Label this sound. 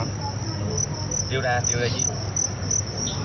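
cricket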